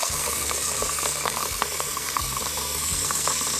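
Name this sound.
water tap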